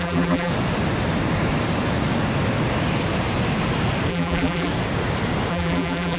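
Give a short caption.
Floodwater torrent rushing, a loud, steady roar of churning muddy water.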